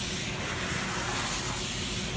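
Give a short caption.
Vacuum cleaner running with its hose wand drawn over a cat's fur: a steady rushing hiss of suction over a faint motor hum.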